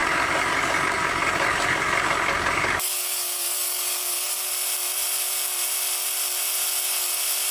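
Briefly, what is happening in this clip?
Cold start of a 1993 Chevrolet pickup's diesel V8 after sitting since last fall, on one charged battery: it catches right away and runs with a steady diesel clatter.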